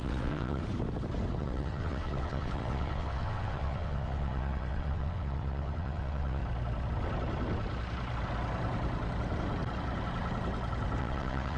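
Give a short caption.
Outboard motor of a Nitro Z19 bass boat running at low speed, with wind buffeting the microphone.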